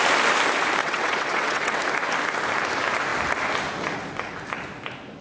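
Audience applauding, the clapping steady at first and then thinning and fading away over the last second or two.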